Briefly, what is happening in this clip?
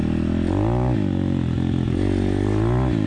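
Apollo RFZ pit bike's single-cylinder four-stroke engine running on the move, its revs rising and falling repeatedly as the throttle is opened and closed along the trail.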